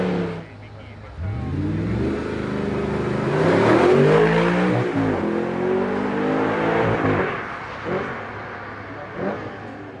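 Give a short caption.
Car engines revving in a run of short clips.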